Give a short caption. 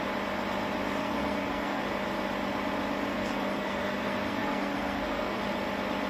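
Metrobus city bus idling at a stop, a steady, unchanging hum.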